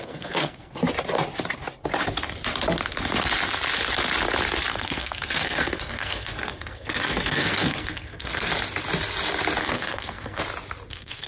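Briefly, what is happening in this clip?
Paper and foil wrappers being torn and crinkled by hand while a gift box of chocolates and the individual chocolates are unwrapped.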